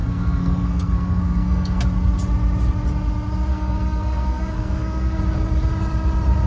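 Mazda 1800 on the move, heard from inside the cabin: engine and road rumble with a steady whining noise over it from the speedometer cable, which is basically broken.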